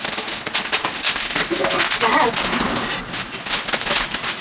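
Bubble-wrap plastic being gripped and pulled off a box, crinkling and crackling in quick, irregular snaps.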